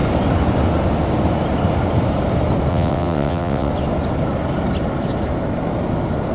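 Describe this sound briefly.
Passenger coaches of a departing local train rolling away over the rails: a steady rumble of wheels on track that slowly fades as the train recedes.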